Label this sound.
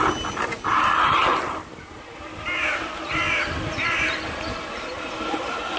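crow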